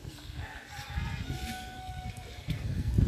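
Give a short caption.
A bird calling.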